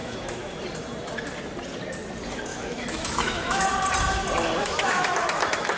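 Sports-hall hubbub of many voices with scattered sharp clicks, the voices growing louder and clearer from about three seconds in.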